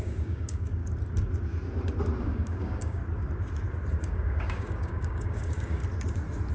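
Light, irregular clicking and rustling of plastic-insulated wires and connectors of a wiring harness being handled and sorted, over a steady low hum.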